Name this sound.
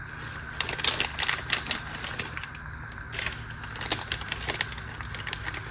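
plastic bag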